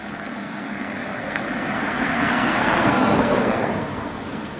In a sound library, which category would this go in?
Sound effects > Vehicles